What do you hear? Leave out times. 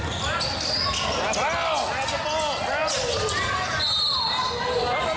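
Basketball game sounds in a reverberant gymnasium: a ball bouncing on the hardwood court amid overlapping shouting voices of players, coaches and spectators.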